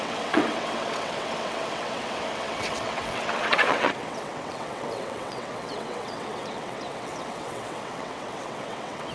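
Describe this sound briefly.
Steady outdoor roadside background noise.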